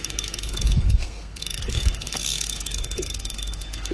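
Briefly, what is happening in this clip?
Spinning reel being cranked on a fishing rod, its gears whirring and ticking.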